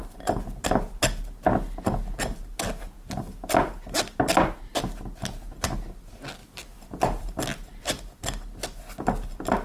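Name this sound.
sieve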